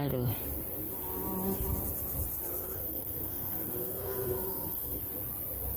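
Flying insects buzzing around flowers, a faint hum that slowly rises and falls in pitch as they move about.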